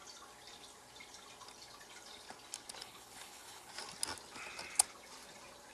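Water trickling and dripping in a fish tank, over a low steady hum. A few small clicks come through the middle, and one sharp click a little after four and a half seconds in.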